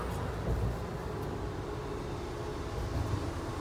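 Steady low road and engine rumble inside the cabin of a Mitsubishi kei car cruising at expressway speed.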